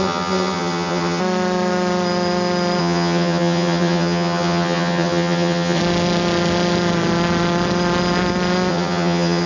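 DJI F330 quadcopter's four brushless motors and propellers buzzing steadily in flight, heard up close from the camera mounted on the frame, with a thin high whine above. The pitch wavers slightly with throttle changes near the start and near the end.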